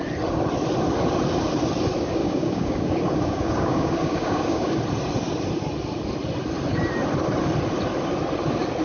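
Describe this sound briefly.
Mediterranean surf.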